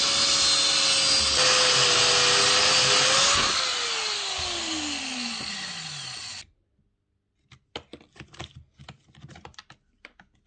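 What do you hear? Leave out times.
Angle grinder with a cut-off disc cutting into a seized Makita drill chuck with a steady whine.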